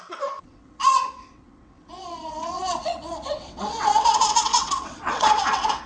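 A baby squealing and babbling in high, wavering tones, then laughing in a long run of giggles through the second half.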